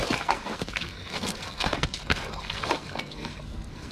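Water splashing and dripping in irregular short bursts as a netted trout struggles and is lifted out of a landing net at the lake surface.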